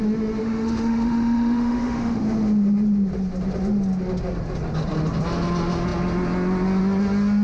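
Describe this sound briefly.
Peugeot 208 R2 rally car's 1.6-litre four-cylinder engine heard from inside the cabin, driven hard on a stage. The engine note climbs steadily and drops sharply at each upshift, several times, and falls away under braking a couple of times before pulling up again.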